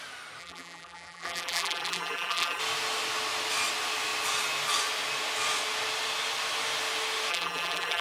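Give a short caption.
Evolution Rage-B circular saw making two cuts through a painted timber board.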